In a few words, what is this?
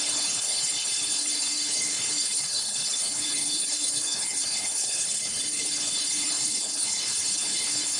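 CNC router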